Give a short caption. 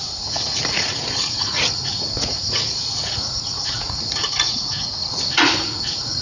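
Steady high-pitched buzz of an insect chorus at two pitches, with a few sharp clicks and knocks scattered through it.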